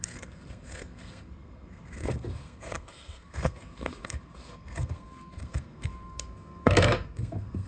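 Fabric scissors snipping along a quilt block's seam, trimming the fabric to a quarter-inch seam allowance: a string of short, irregular cuts, the loudest about three-quarters of the way in.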